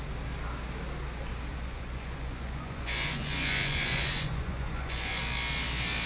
Yilan City, Taiwan - Knife grinding sound
Knife grinding sound, Binaural recordings, Zoom H4n+ Soundman OKM II